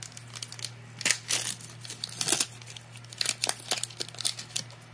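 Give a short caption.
Foil Pokémon booster pack wrapper crinkling and tearing as it is opened in gloved hands, in irregular sharp crackles.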